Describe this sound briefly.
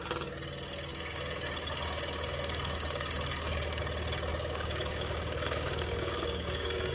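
Scroll saw running, its reciprocating blade cutting through a block of wood with a steady low hum and fast, even chatter.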